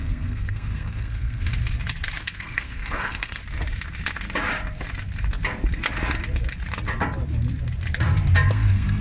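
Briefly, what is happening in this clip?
Meat sizzling on a flat-top steel griddle.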